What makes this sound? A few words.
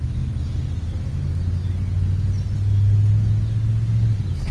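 vehicle engine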